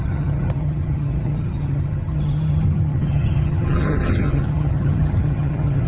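A black bear wading and settling in a swimming pool: water moving around it under a steady low rumble, with one short hissing burst, under a second long, about four seconds in.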